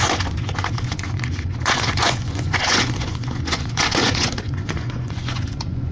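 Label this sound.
foil wrapper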